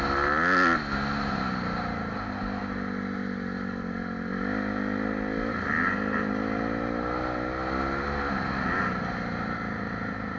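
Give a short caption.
Honda CRF dirt bike's four-stroke engine revving up and down over and over as the bike rides along a trail, the pitch climbing and dropping with throttle and gear changes.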